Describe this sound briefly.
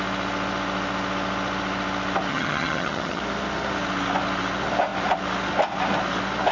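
Case 580C backhoe running steadily while its backhoe arm digs and pries at a tree stump. The engine note changes several times as the hydraulics work.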